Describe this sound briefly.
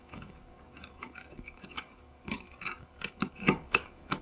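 Small metal pistol parts clicking and scraping in the hands as a spring is worked into an airsoft gas pistol's slide: many short, irregular clicks.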